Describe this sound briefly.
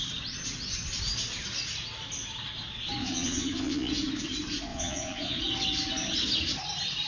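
Many small birds chirping densely and continuously.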